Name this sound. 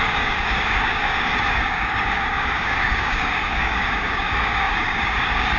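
bicycle ride noise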